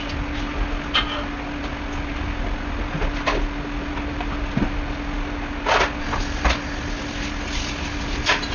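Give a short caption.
Kitchen handling at metal baking trays.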